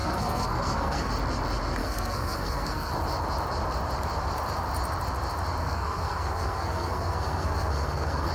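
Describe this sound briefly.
Insects trilling steadily: a continuous high buzz with a fast, even pulse, over a low rumble.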